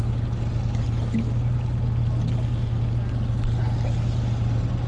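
Outboard motor idling with a steady low hum while the boat sits on the water, and a single short knock about three and a half seconds in.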